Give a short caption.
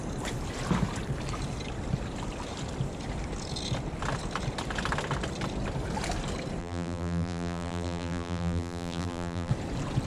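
Steady wind rumble on the microphone with water lapping at a rocky shore, over scattered light clicks and rattles from a spinning reel being wound in.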